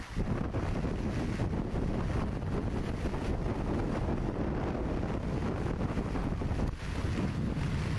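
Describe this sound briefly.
Typhoon wind buffeting the phone's microphone over the rush of fast floodwater.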